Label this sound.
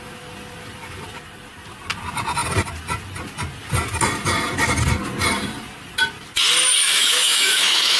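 drill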